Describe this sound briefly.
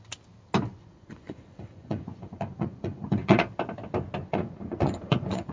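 Irregular clicks, knocks and light rattles of parts and tools being handled inside a 2009 Chevy Silverado's open door during a door handle replacement.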